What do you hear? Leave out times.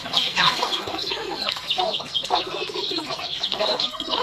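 A flock of free-range village chickens (ayam kampung): many chicks peeping constantly in quick, high, falling chirps, with hens clucking lower underneath.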